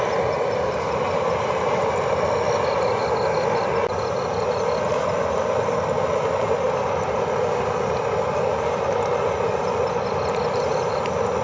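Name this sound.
gas stove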